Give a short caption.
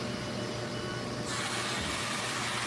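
High-pressure washer spraying a semi truck in a wash bay.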